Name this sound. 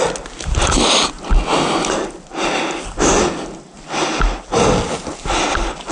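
breathing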